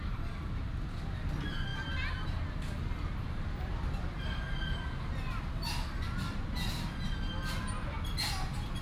東山街孔廟廣場, Hsinchu City - Childrens play area
Childrens play area, in the park, traffic sound, Binaural recordings, Sony PCM D100+ Soundman OKM II
6 October 2017, ~18:00